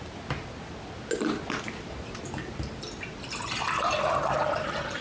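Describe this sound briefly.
A couple of sharp knocks.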